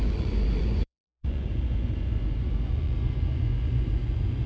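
Sany excavator's diesel engine running steadily with a deep, heavy hum; the sound drops out for a fraction of a second about a second in, then the engine carries on.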